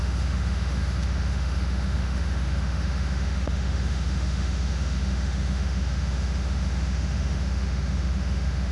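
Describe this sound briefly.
An engine running steadily at low, even revs.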